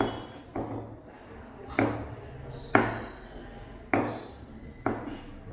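A chef's knife slicing through a firm vegetable and knocking on a plastic cutting board: about six separate sharp cuts, roughly one a second and unevenly spaced, as the vegetable is cut for a julienne.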